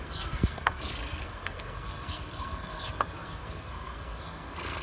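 Outdoor ambience: low wind rumble on the microphone with scattered short, high bird chirps and a few soft clicks, and a brief rush of noise near the end.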